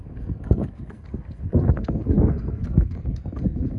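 Cloth flag flapping and snapping in gusty wind: a fast, irregular run of cracks, louder in a gust about halfway through, over wind rumble on the microphone.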